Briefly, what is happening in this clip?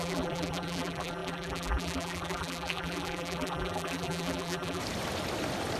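Lake Michigan surf breaking on a rocky shore, with water rushing and washing over the cobbles in a steady wash.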